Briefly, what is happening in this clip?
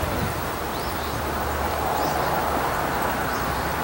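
Outdoor ambience: a bird gives a few short, high chirps over a steady background hiss and low hum.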